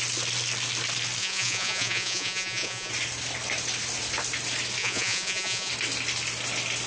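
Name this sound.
rain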